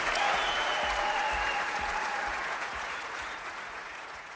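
Audience applauding, the clapping steadily dying away.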